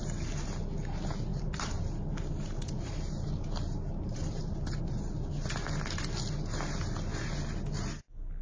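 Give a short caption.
Dry, powdery clay lumps crushed and crumbled between bare hands: steady gritty crunching with a few sharper cracks.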